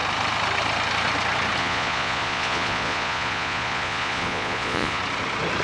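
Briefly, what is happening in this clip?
Tractor engine running steadily under load as it pulls a mounted plough through the soil.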